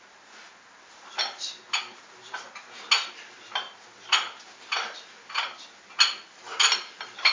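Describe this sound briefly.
Metal weights clinking with each rep of a prone bench row.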